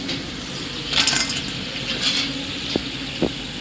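Crisp deep-fried cauliflower florets (gobi 65) shifting and clinking in a stainless-steel colander: scattered light rattles and dry rustles. The dry rattle shows the florets have fried crisp.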